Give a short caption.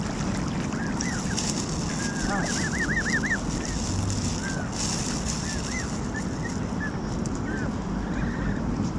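Canada geese honking and calling at intervals, fairly faint, over a steady low background noise.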